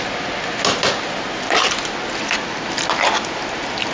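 A spoon and plate knocking against a stainless steel mixing bowl, about six separate clinks spread over a few seconds while chopped onion is added to tomatoes for mixing.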